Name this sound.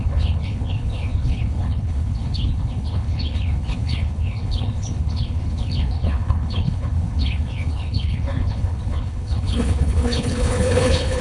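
honeybee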